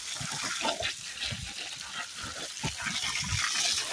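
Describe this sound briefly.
Water from a garden hose gushing and splashing onto loose clay soil and into a puddle forming in a pit, the clay being soaked for brick-making.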